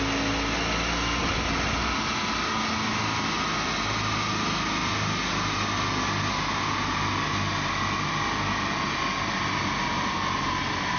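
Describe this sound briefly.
Porsche Cayenne Turbo's EA825 twin-turbo V8 pulling under load on a chassis dynamometer.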